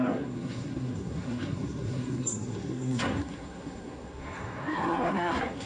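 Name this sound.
cow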